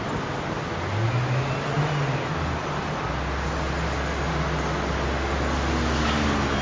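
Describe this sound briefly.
Three-axle double-decker bus (New World First Bus) driving through a turn over steady city traffic noise, its diesel engine note rising and falling several times as it pulls across the junction.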